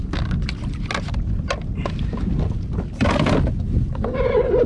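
Wind rumbling on the microphone in a kayak at sea, with small clicks of gear being handled and a louder knock about three and a half seconds in.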